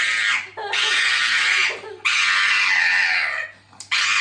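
A small dog's shrieking, screaming cries: four long, loud ones with short breaks between them.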